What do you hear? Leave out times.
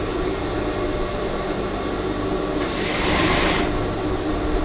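Industrial single-needle lockstitch sewing machine sewing a seam in short runs.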